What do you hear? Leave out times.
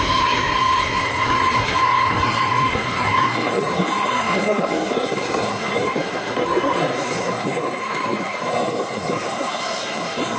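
Boeing B-52H Stratofortress on its landing rollout, its eight TF33 turbofans whining at low power over a steady rushing noise.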